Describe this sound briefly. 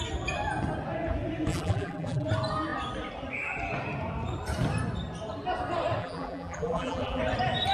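Futsal game on a wooden hall floor: the ball knocking and bouncing off the boards and players' feet, over players shouting and calling, all echoing in a large sports hall.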